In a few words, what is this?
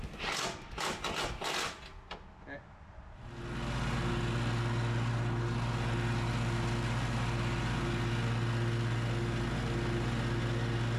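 mower engine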